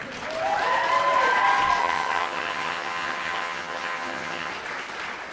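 Audience applauding, with a few voices cheering over it in the first couple of seconds; the applause slowly dies down.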